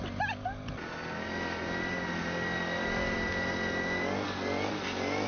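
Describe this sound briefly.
Small gasoline engine of a motorized ride-on cooler running under way, its pitch shifting with the throttle.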